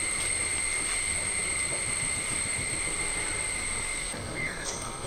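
Forest ambience with a steady, high-pitched insect drone that cuts off abruptly about three and a half seconds in, followed by a few short falling bird chirps near the end.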